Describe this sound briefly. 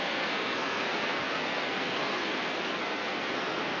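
Ocean surf washing steadily onto a beach, heard as an even, unbroken roar with no single wave standing out.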